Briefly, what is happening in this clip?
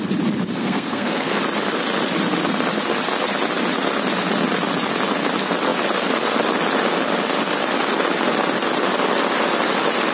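Heavy rain pouring steadily onto a flooded lane, the drops splashing into standing water in a dense, unbroken hiss.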